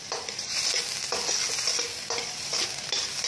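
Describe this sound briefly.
Chopped onion and garlic sizzling in hot oil in a stainless steel pan, sautéing until fragrant and wilted, while a slotted metal spatula scrapes and clicks against the pan at irregular intervals as they are stirred.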